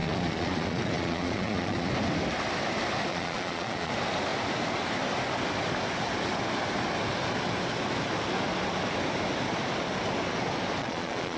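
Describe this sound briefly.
Floodwater pouring over the concrete steps of a dam spillway: a steady, loud rush of falling and churning water.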